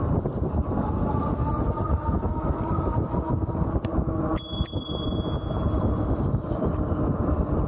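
Steady wind and road rumble of an e-bike riding on a paved path, with a bicycle bell rung twice in quick succession about halfway through, its ring fading over about a second: a warning to a pedestrian on the path ahead.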